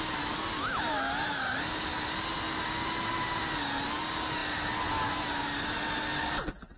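FPV quadcopter's motors and propellers whining at a steady, high pitch, with a short rise and dip in pitch about a second in. The whine cuts off suddenly about six and a half seconds in as the motors stop and the drone comes to rest.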